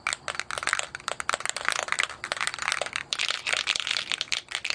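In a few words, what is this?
spray paint can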